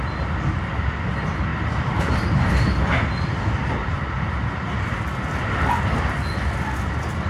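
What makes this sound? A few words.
train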